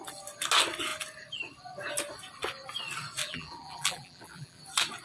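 Cassava root rind cracking and tearing as it is peeled off by hand: a handful of sharp snaps, the loudest about a second in and near the end. Faint bird chirps in the background.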